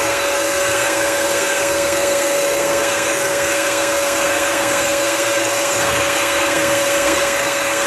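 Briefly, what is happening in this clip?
Bissell CrossWave Pet Pro wet-dry vacuum and mop running on a hardwood floor: a steady motor tone over the hiss of its suction.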